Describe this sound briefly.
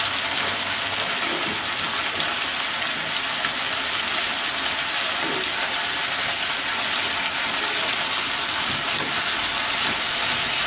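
Pork, potatoes, onion and carrot frying steadily in a pot, an even sizzle with a few small clicks here and there.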